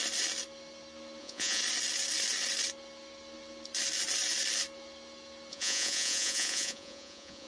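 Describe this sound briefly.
MIG welder laying short stitch welds on the steel floor tunnel of a car.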